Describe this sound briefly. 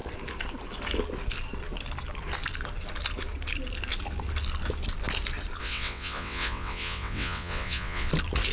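Two people chewing and smacking their lips over mouthfuls of chicken biryani eaten by hand: an irregular stream of wet mouth clicks and smacks, close to the microphone.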